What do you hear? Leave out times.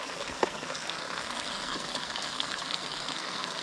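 Trout stream water flowing steadily.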